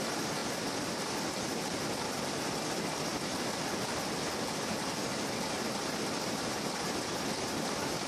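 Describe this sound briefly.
Shuttleless terry towel looms running in a weaving shed: a loud, dense, steady clatter with no break.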